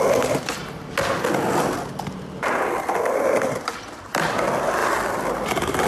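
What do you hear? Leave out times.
Skateboard wheels rolling over rough asphalt, swelling and fading, with several sharp clacks of the board.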